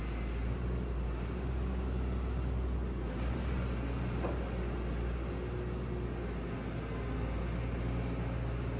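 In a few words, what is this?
excavator engine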